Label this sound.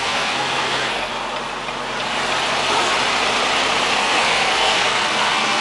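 truck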